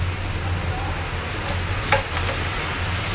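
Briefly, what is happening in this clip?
Egg omelette with spring onions frying in oil in a pan: a steady sizzle with occasional sharp pops.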